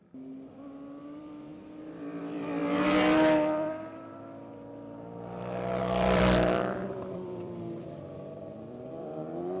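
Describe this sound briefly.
Sportbike engines passing close one after another, revving hard through the corner.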